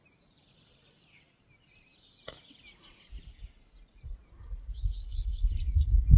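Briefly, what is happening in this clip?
Small birds chirping and trilling on and off in a mountain meadow.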